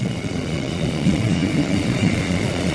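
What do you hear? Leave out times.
DB Class 628 diesel railcar approaching and passing.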